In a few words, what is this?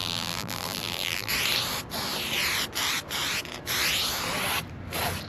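spray paint can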